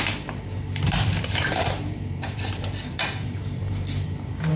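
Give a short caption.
Packaging of a cup of instant noodles being torn open and its foil lid peeled back: a run of crinkling, tearing bursts over a steady low hum.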